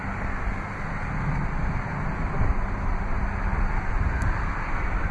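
Steady rushing outdoor background noise with a faint low hum running under it.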